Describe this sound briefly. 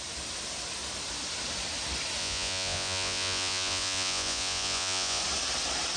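Waterfall rushing as a steady roar of falling water, growing gradually louder.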